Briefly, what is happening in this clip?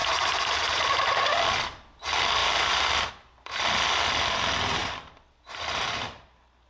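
DeWalt cordless reciprocating saw cutting into the metal shaft of a Humminbird Mega 360 with light pressure.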